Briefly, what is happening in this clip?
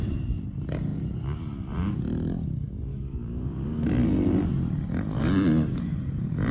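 Motocross dirt bike engines revving hard around a dirt track. The pitch climbs and drops again and again as the throttle is opened and chopped over the jumps.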